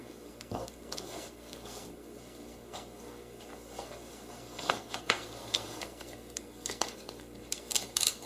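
Handling noise of parts in a box: light rustling of bubble wrap and scattered small clicks and taps of plastic and metal. Near the end comes a quick run of sharper clicks as a tape measure is drawn out.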